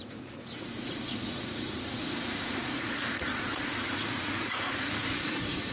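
Painted wooden boards shifted and butted together by hand: two sharp knocks about three and a half seconds in, then a scraping knock a second later. A steady low hum sits under them.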